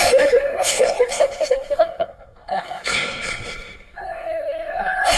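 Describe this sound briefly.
A little girl's voice crying and weeping. Long high wavering wails break into quick sobbing catches.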